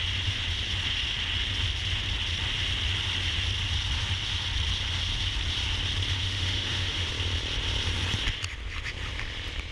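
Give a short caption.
Motorcycle on the move: steady engine and road noise with a constant rushing hiss.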